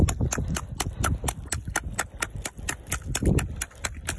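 Fishing reel's ratchet clicking rapidly and evenly, about eight clicks a second, while a fish is played through an ice hole. Dull handling thuds come near the start and again about three and a half seconds in.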